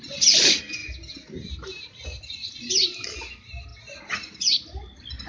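Two dogs fighting and wrestling on dirt ground, with uneven low scuffling and several short, sharp high calls that fall in pitch.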